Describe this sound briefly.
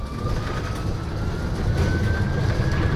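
Electric drive whine of a MAN Lion's City Hybrid bus heard from inside, over road rumble and rattling. The whine rises in pitch as the bus speeds up and falls as it slows.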